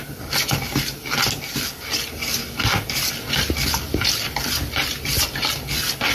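Metal spoon stirring cornstarch and milk in a plastic bowl, scraping and tapping faintly against the bottom and sides in irregular strokes about every half second: the starch being dissolved so it leaves no lumps.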